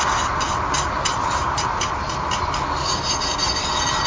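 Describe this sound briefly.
Small hand tool scraping fine dried tungsten powder out of a stainless steel pan onto paper: a faint steady rubbing.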